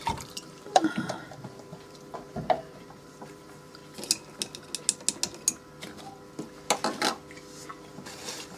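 Handling noises on a work table: irregular clicks and knocks as a plastic bottle and other small items are picked up and set down, with a quick run of light ticks in the middle. A soft rustle near the end, over a faint steady hum.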